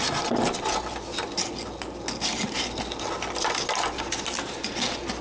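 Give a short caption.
Crisp freeze-dried mango slices being picked off a metal sheet pan and dropped into a glass mason jar.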